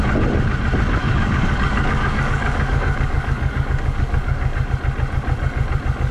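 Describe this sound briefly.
1982 Yamaha XS400 Maxim's air-cooled parallel-twin engine revving up under acceleration.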